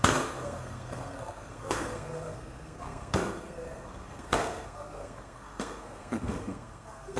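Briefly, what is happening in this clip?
Muay Thai kicks and knee strikes landing on strike pads held by an instructor.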